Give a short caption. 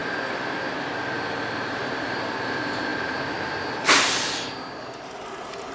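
A Washington Metro railcar standing at the platform, its onboard equipment running with a steady hum and a thin constant whine.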